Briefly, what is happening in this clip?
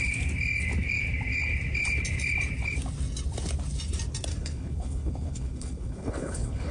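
Guinea pigs chewing dried vegetables and hay: a scatter of small crunching clicks.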